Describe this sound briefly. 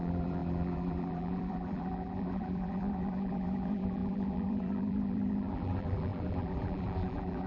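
Fiat 131 Group 2 rally car's four-cylinder engine running hard at high revs, its pitch climbing slowly.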